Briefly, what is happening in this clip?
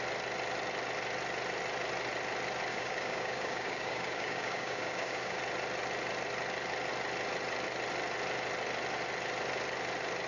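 Small Yanmar diesel engine on a concrete mixer running at a steady idle, with no change in speed.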